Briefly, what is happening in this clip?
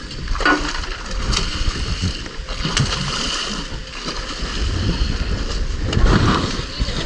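Small fishing boat on the water: a steady hiss of wind and water with a handful of irregular knocks and bumps.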